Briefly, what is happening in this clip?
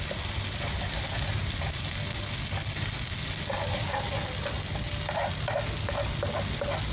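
Red chili paste frying in oil in a nonstick pan.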